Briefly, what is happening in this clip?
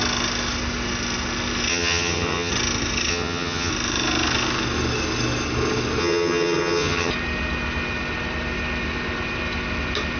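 A benchtop lathe spins a hand-poured acrylic resin duck-call blank while a hand-held turning tool scrapes it down: a steady motor hum under a rough, uneven scraping hiss.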